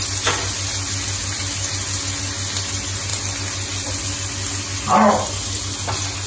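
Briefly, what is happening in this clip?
Diced pork frying and sizzling in a nonstick wok as a wooden spatula stirs it, over a steady low hum.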